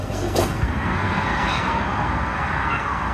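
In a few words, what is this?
gull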